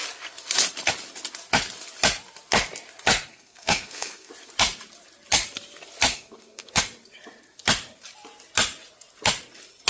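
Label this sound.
hand tool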